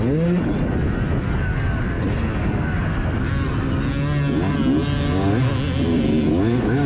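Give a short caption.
Yamaha YZ250 two-stroke motocross bike's single-cylinder engine, heard up close from the rider's position, revving up and dropping back again and again as it is ridden hard over the dirt track.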